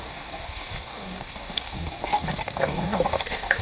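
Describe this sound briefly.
A scuba diver breathing through a regulator underwater.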